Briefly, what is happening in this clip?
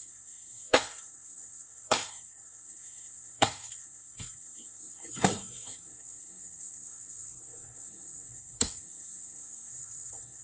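Steady high-pitched insect chorus of crickets or cicadas.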